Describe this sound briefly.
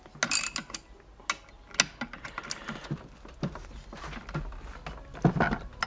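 Ratchet wrench with a 12 mm socket clicking in bursts of quick strokes as it unscrews the water-pump housing bolts of an outboard's lower unit, with pauses between the bursts.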